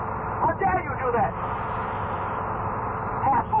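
Steady background rumble of a tour bus on an old tape recording that sounds muffled, with no high end. A man's voice breaks in briefly about half a second in and again near the end.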